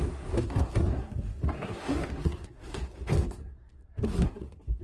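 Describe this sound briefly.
A cardboard box packed with metal pots and pans being dragged and pulled open.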